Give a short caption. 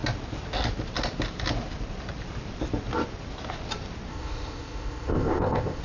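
Light clicks and taps of hands handling a DJI Phantom quadcopter's plastic frame and wiring.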